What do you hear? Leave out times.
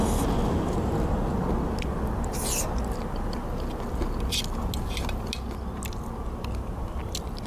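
Close-up eating sounds of cooked river snails being sucked out of their shells: wet slurps and chewing with small sharp clicks. The shell tips have been cut off so the meat sucks out easily.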